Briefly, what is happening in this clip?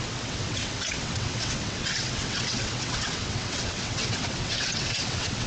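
Grey fox walking over dry leaf litter and rocks.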